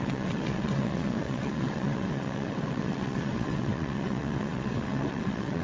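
Steady low road and engine noise of a car driving on a snow-covered highway, heard from inside the cabin, with a few faint clicks in the first second.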